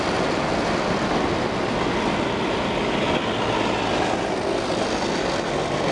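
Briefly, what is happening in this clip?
Trieste–Opicina tram running on its track, a steady rumble of wheels on rail heard from on board.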